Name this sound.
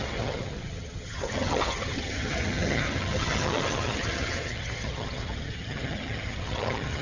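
ocean waves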